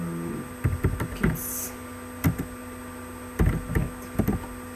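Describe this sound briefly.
Computer keyboard keys clicking in irregular, scattered strokes as a search phrase is typed, with a few louder knocks among them.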